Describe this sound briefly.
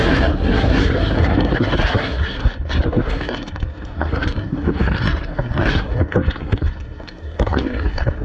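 Sea water churning, splashing and gurgling right at the camera as a surfboard rides and tumbles through breaking waves, with frequent sharp knocks and bumps.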